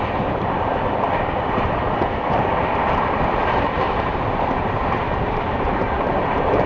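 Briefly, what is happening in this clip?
Steady running noise of a moving Indian Railways passenger train, heard from an open coach doorway: wheels on the rails and rushing air, unbroken throughout.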